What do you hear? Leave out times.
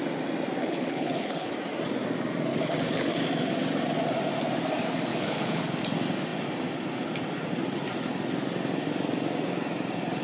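A motor vehicle engine, such as a passing motorbike, over steady outdoor background noise.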